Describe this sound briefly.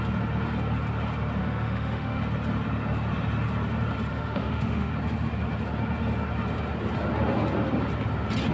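Engine of a small three-wheeled passenger vehicle running steadily at cruising speed, heard from inside its cab, with road noise.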